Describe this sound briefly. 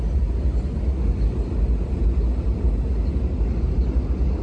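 R32 subway train rolling along an elevated steel structure.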